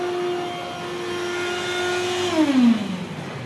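Robotic cotton candy vending machine's spinning head running with a steady whine over a hiss, then spinning down with a falling pitch a little under two and a half seconds in, as the floss ball on the robot arm's stick is finished.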